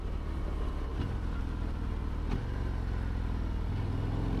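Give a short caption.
Harley-Davidson Road King Special's Milwaukee-Eight V-twin engine.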